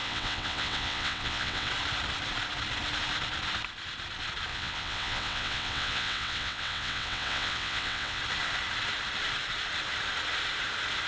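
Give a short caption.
Motorcycle cruising at steady motorway speed, heard on board: heavy wind rush over a steady engine note.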